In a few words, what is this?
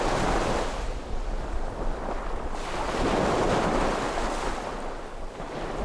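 ocean waves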